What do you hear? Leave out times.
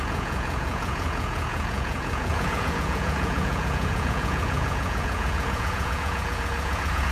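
Duramax 6.6 V8 turbodiesel of a 2001 GMC Sierra 2500HD running on newly replaced injectors.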